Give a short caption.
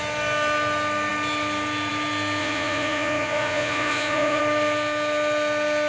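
CNC router spindle carving a wooden bed panel with a small end mill: a steady high-pitched motor whine with the hiss of the bit cutting through the wood.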